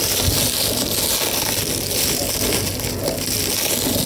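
Rabbit chewing a piece of frozen banana right at the microphone: a continuous crackly crunching.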